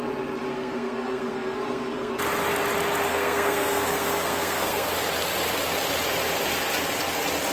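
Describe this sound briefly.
A TYM compact tractor's diesel engine running under load, pulling a RhinoAg TS10 flexwing rotary cutter through tall Johnson grass: a steady machine drone with a constant hum from the cutter. The sound jumps abruptly in level and tone several times as the shots cut between camera positions.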